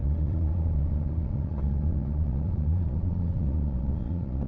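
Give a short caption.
Car driving on a snow-covered road, heard from inside the cabin: a steady engine drone with rumbling tyre noise.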